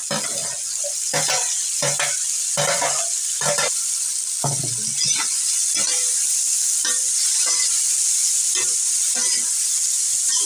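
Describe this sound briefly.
Yard-long beans frying in a hot wok with a steady sizzle, while a metal spatula scrapes and clacks against the wok as they are stirred.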